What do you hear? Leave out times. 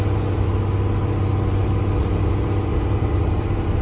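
Dennis Trident double-decker bus being worked hard, heard from the upper deck while under way.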